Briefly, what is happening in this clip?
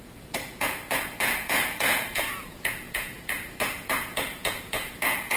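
A plastic-faced mallet taps repeatedly on the metal receiver of an Armsan A612 shotgun.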